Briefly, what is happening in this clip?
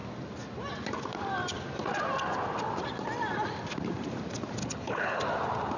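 Tennis rally on an indoor court.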